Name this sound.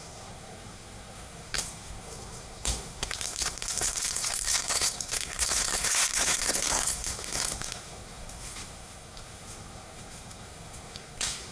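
card pack wrapper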